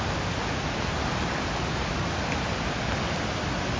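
Steady rushing noise of falling water, with a faint tick now and then.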